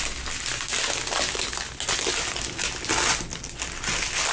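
Small clear plastic bags of diamond-painting drills crinkling and rustling unevenly as hands sort through them.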